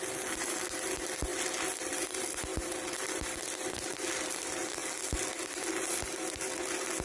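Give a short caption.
Stick-welding (shielded metal arc) arc from a 1/8-inch 7018 electrode on DC electrode-positive, crackling and sizzling steadily with frequent small pops as a vertical-up fill pass is laid on a steel test plate. A steady hum runs underneath.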